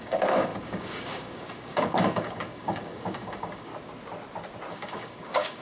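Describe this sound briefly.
Corded wall telephone being handled: the handset taken up and the keypad buttons pressed to dial, a few quiet clicks at uneven intervals.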